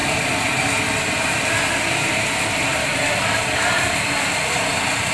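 Industrial gas stove burner running at full flame: a steady rushing noise that does not change or pause.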